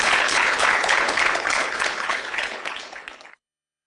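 Audience applauding after a talk: a dense patter of many hands clapping. It thins out, then cuts off suddenly to silence about three and a half seconds in.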